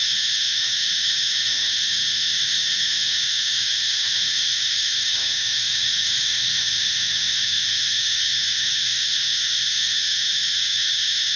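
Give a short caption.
Loud, steady, high-pitched buzzing chorus of forest insects.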